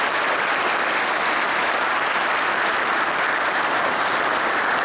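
Crowd of guests applauding: dense, steady clapping from many hands.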